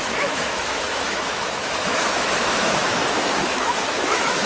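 Small waves breaking and washing in over a rocky shore: a steady rush of surf.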